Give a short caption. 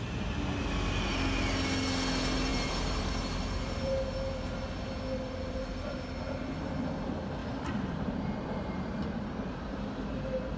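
A city tram passing on curved street track, its wheels rumbling and squealing thinly on the rails.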